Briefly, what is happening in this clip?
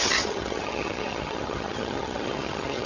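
Knife cutting a fillet off a channel catfish along its bones.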